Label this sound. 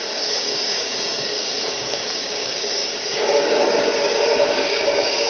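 gas torch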